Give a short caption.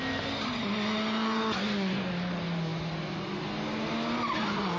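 Several race cars running on a circuit, their engines revving up and falling back through the gears as they pass one after another, with tyres squealing at times.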